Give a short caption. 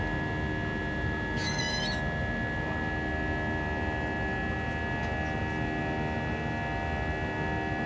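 Airbus A320's jet engines during the climb after takeoff, heard inside the cabin: a steady drone with a hum of several steady tones over a low rumble.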